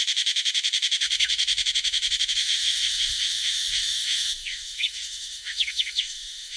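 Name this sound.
insects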